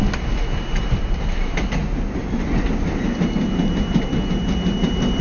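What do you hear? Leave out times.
New York City subway train running at speed, heard from on board: a steady rumble of wheels on rail with some clickety-clack, and a thin, steady high whine.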